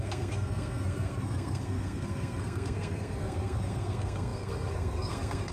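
A steady, low mechanical hum like an idling engine, under a constant noisy background, with a few sharp clicks near the end.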